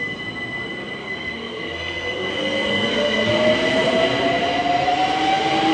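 London Overground Class 378 Electrostar electric train pulling away from the platform, its traction motors giving a whine that rises steadily in pitch as it picks up speed. A steady high tone sits above it, and the sound grows louder as the carriages pass close by.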